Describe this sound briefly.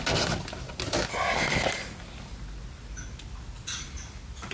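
Handling noises of small furniture parts being worked in under a wardrobe base.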